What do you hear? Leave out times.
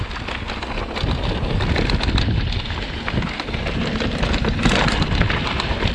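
Mountain bike rolling fast down a dry dirt trail: tyres crunching over dirt and loose gravel, many small rattling clicks from the bike, and wind buffeting the camera microphone.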